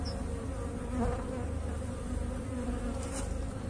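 Honey bees buzzing in a steady hum on a comb frame lifted out of the hive.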